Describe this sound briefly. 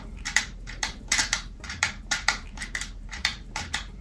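Winder (time-setting knob) on the back of a battery quartz clock movement being turned by hand, giving a faint run of rapid, uneven clicks as the hands are wound round the dial.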